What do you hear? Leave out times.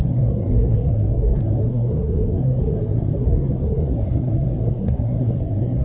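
Steady low rumble inside the cabin of a McDonnell Douglas MD-88 airliner descending on approach: airflow over the fuselage and the jet's rear-mounted Pratt & Whitney JT8D engines, with a faint high whine held above it.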